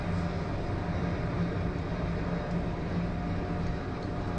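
Steady drone of a cruise ship's machinery with a low hum underneath, running without change.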